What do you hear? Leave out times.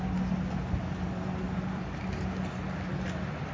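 Truck engine idling steadily, an even low hum, with a few faint clicks.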